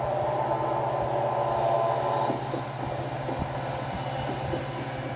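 A low, steady rumbling drone, with faint scattered clicks and ticks from about two and a half seconds in.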